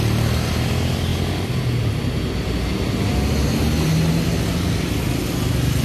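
Road traffic: a Mercedes-Benz coach's diesel engine running with a steady low drone as it approaches, while motorcycles pass close by.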